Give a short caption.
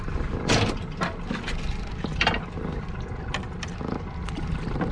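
Steady low rumble of a boat at sea, with a few brief clicks and knocks.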